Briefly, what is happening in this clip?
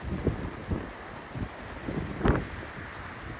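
Sharp knocks of a hatchet splitting firewood.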